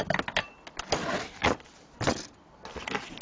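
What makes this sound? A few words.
sewing machine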